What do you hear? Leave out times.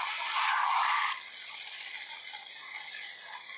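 Wooden spatula stirring thick, wet chicken masala in a metal kadai.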